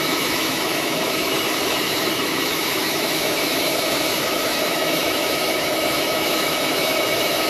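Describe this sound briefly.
A homemade grain loader running steadily, its motor humming with a few constant tones while grain pours into its hopper.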